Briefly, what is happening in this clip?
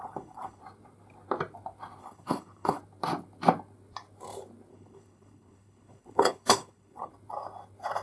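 Light metal clicks and clinks of a restored oil can being reassembled by hand: the spout tube with its brass knurled nut is fitted and threaded onto the painted steel can. A few clicks.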